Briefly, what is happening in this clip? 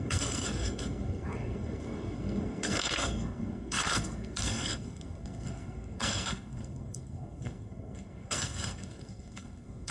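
A long-handled digging tool chopping into dry, stony soil.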